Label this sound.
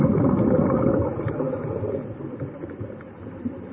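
scuba bubbles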